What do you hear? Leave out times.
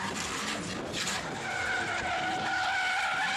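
Two drift cars sliding sideways in tandem, their tyres squealing in long wavering tones over engines held at high revs, getting a little louder as the cars come closer.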